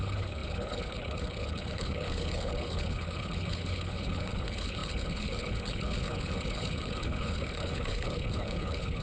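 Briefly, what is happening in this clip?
Wind buffeting a bicycle-mounted microphone over the rolling noise of a bicycle riding on a paved path, a steady rumble with a few short knocks from bumps along the way.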